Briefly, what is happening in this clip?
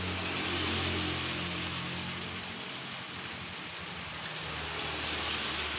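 Heavy rain falling steadily on a street, a constant hiss. Motorbikes pass on the wet road several times, each passing swelling up and fading away with engine and tyre hiss on the wet surface.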